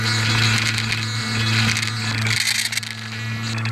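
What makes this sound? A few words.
RC airboat motor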